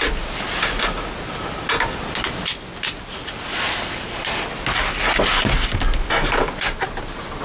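Scattered, irregular clicks and short rustles of a USB cable and its plug being handled on a tabletop and plugged in.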